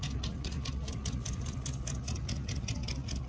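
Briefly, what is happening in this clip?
A 1950s Cunningham sports-racing car's engine idling loud and lumpy, with a fast, even beat.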